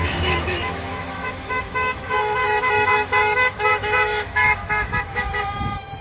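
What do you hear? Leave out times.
Car horns honking as a line of cars drives past.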